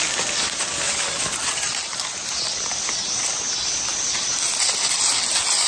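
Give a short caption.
Goats browsing in woodland undergrowth.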